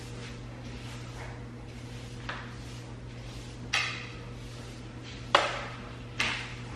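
Broom sweeping shredded foam stuffing across a tile floor: a handful of brisk bristle strokes, the louder ones in the second half, over a steady low hum.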